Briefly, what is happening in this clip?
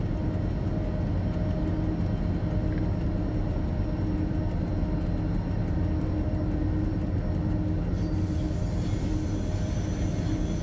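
Diesel locomotive engine running at a steady speed with a constant hum.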